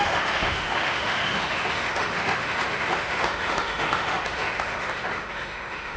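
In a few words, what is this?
applause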